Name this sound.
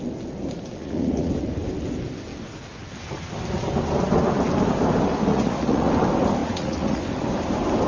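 thunderstorm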